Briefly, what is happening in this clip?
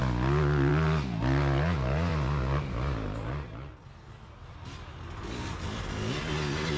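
Dirt bike engines running loud, the pitch rising and falling as the throttle is worked.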